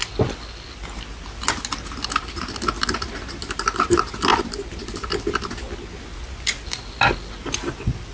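Scattered faint clicks and light metallic taps from a small metal lawn-mower carburetor being handled and worked with a screwdriver on a wooden bench, the sharpest tap about halfway through.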